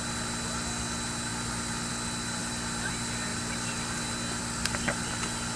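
Steady, unchanging background hum and drone, like room machinery running, with a couple of faint clicks near the end from trading cards being handled.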